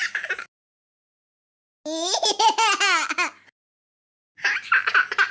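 Three bouts of high-pitched laughter, the middle one a run of rapid pulses, with complete silence between them.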